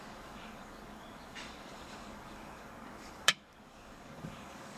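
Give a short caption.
Car door being forced with a slim jim.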